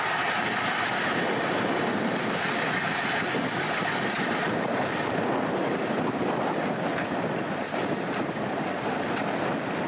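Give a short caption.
A vehicle engine running steadily at idle, with a few faint clicks.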